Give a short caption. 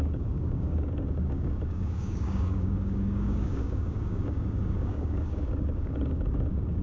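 Toyota MR2's turbocharged 3S-GTE four-cylinder engine and tyre noise heard from inside the cabin while cruising, a steady low drone.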